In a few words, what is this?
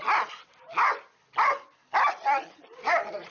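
dog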